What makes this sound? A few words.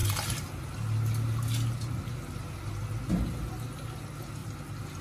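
pouring rice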